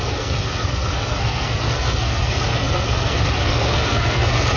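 Tractor diesel engine running steadily, its low rumble growing gradually louder.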